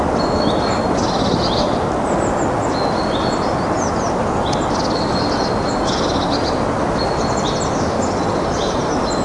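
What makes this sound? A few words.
birds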